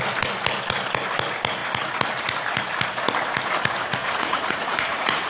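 A crowd clapping in unison, a steady beat of about four claps a second. The claps grow fainter over the last couple of seconds and stop near the end.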